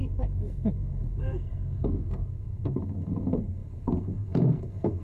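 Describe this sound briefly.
Boat motor running with a low steady rumble, over scattered knocks and clatter from gear handled in an aluminum boat.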